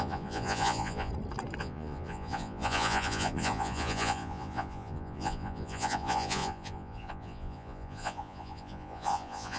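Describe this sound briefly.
Ride noise from a camera moving along a road.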